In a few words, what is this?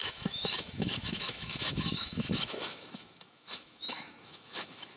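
rustling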